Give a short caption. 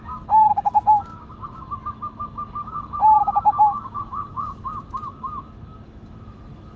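Zebra dove (perkutut) singing.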